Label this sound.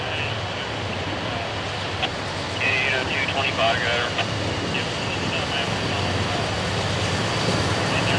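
freight train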